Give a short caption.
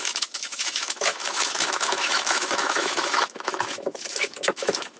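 Christmas wrapping paper rustling and crinkling as it is folded and pressed around a gift box, with a few short high squeaks among the crackle.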